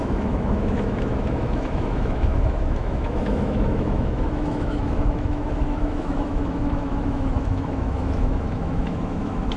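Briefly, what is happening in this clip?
2023 Jasion EB7 2.0 e-bike riding along: steady wind rumble on the microphone with a faint hum from the bike that drifts up and down with its speed.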